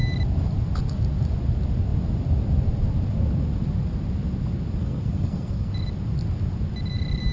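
A Tesoro Tejon metal detector gives a steady beep about half a second long near the start, then two short beeps near the end, as it sounds on a target in the dug hole. A steady low rumble runs underneath.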